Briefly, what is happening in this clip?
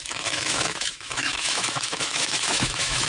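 Bubble-wrap packaging being torn open and handled: plastic crinkling and tearing.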